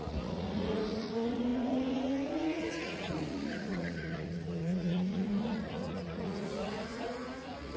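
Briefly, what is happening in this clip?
Race car engine running as the car laps the course.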